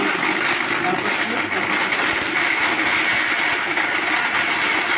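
Philips 750 W mixer grinder running steadily on speed 1, its small stainless steel jar grinding whole dried turmeric into powder.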